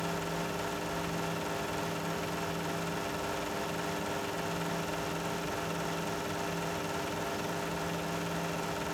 Sound effects > Other mechanisms, engines, machines
250710 21h10 Esperaza - Vent from Chez Charlie butcher
Subject : The vent from "chez charlie" butcher shop. It's a prominent sound in the main street. It's not the main vent box that seems disabled, it's one from a little alley slightly up. Sennheiser MKE600 with stock windcover P48, no filter. Weather : Clear sky, little wind. Processing : Trimmed in Audacity.
11260, 2025, air, air-vent, Aude, Esperaza, fan, FR-AV2, Hypercardioid, Juillet, July, machiery, MKE-600, MKE600, Sennheiser, Shotgun-mic, Shotgun-microphone, Single-mic-mono, street, Tascam, vent